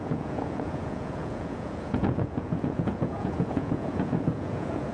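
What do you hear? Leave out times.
Aerial firework shells bursting in quick succession: booms and crackling over a continuous rumble.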